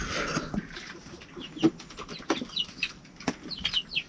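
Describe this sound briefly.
Chickens clucking, with short chirping calls and scattered sharp clicks or knocks.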